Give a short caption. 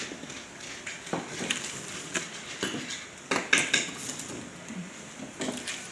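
Light clatter of a metal spoon knocking against plastic bowls and the crinkle of plastic seasoning sachets being handled. There are scattered sharp clicks.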